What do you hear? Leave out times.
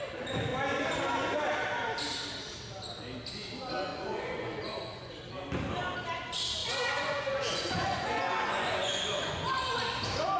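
A basketball being dribbled on a hardwood gym floor, with repeated bounces, under voices from the court and stands, all echoing in a large gymnasium.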